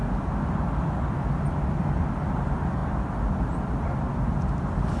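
Low, steady rumble of a vehicle engine running out of sight, with a brief hiss near the end.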